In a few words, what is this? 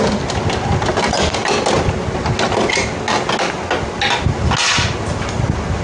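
printer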